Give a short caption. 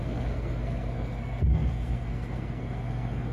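Steady low hum.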